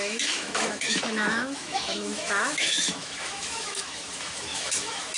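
Metal spatula scraping and clanking against a wok as shredded cabbage and carrots are stir-fried, with the vegetables sizzling. The sharpest clanks come about two and a half seconds in and again near the end.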